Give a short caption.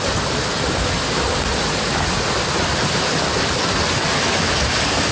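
Steady rush of flowing river water.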